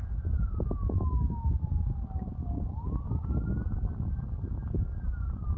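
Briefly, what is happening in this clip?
A siren wailing, its pitch climbing slowly, holding briefly.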